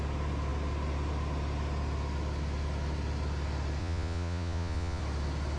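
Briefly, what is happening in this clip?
Single-engine light aircraft's piston engine and propeller droning steadily in cruise, heard loud inside the cockpit.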